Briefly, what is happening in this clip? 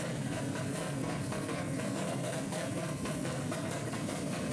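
Several tuned 200cc drag-bike engines revving hard, throttles blipped up and down over each other.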